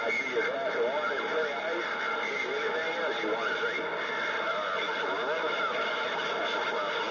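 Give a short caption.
Galaxy radio transceiver's speaker playing received radio traffic. Voices are buried in loud, steady static, too garbled to make out.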